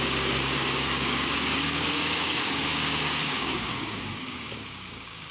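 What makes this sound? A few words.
truck engine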